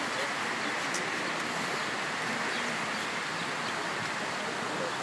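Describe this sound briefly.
Steady outdoor background hiss with no distinct sounds standing out, even in level throughout.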